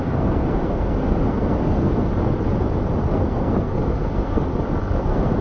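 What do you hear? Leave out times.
Motorcycle riding at speed: wind buffeting the microphone over the engine.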